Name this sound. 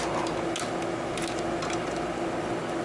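plastic clips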